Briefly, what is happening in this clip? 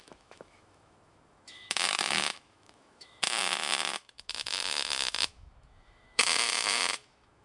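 Arc welder laying short welds on steel pipe, welding a collar onto a pipe for a gate hinge.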